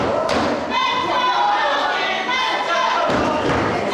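Impacts in a wrestling ring: a sharp smack about half a second in, then a heavy thud of a body on the ring canvas a little after three seconds, over voices shouting in the hall.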